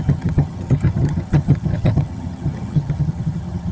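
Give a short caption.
Typing on a computer keyboard: runs of quick keystrokes broken by short pauses, over a steady low hum.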